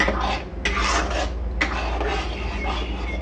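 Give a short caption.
A metal ladle stirring thick curry gravy in a metal kadhai, scraping over the pan in irregular strokes, with a few sharp clinks of metal on metal.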